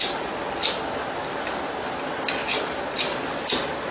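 Disposable flint lighter being struck again and again to light it, a series of sharp clicks with a quick run of three about two and a half seconds in.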